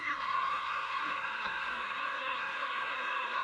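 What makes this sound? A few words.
scream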